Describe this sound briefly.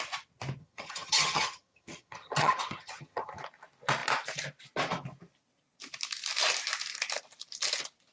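Cardboard hockey card box and its foil-wrapped packs being handled: faint, irregular rustling and crinkling as the packs are pulled out and stacked.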